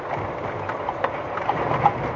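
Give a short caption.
VW T5 van crawling along a rough gravel track.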